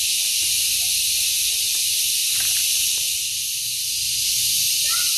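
Steady, high-pitched insect chorus: an even hiss that neither pulses nor breaks.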